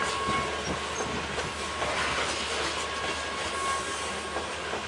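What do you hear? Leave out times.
A freight train's open-top hopper cars rolling past, steel wheels clacking over the rail joints, with a thin steady high-pitched ring over the roll.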